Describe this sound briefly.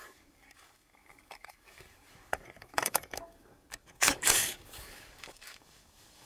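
Metallic clicks and clatter of a Guncraft AR-15-style rifle in 22 Magnum being handled after a jam caused by 30-grain ammunition too light to cycle the action: the magazine and action are worked by hand. There are scattered light clicks.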